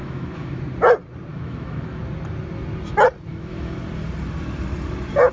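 Male stock-coat German shepherd barking three times, single barks about two seconds apart.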